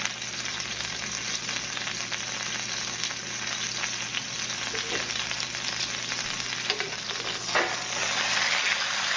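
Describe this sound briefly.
Flour-dredged chicken breast frying in oil and butter in a stainless steel skillet, a steady sizzle.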